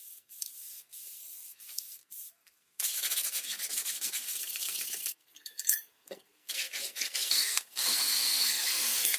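Abrasive sanding on a steel motorcycle exhaust muffler: stretches of loud, even rubbing noise broken by sudden cuts. A thin steady whine joins the last stretch near the end.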